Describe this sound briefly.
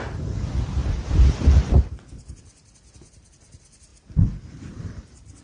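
Scratchy rubbing and rustling on a shaggy rug, with soft low thumps.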